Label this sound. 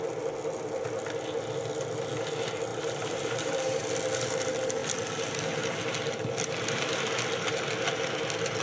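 model train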